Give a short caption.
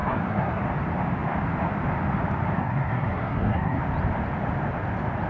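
Wind on the camera microphone: a steady rushing hiss over an uneven low rumble.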